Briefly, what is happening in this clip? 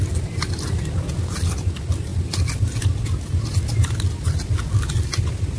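Sugarcane being bitten, torn and chewed: scattered short crackles and tearing of the hard rind, over a low steady rumble.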